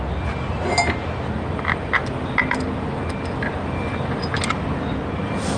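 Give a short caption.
Bolts, wedge washers and a backing ring being handled and fitted by hand to a flange.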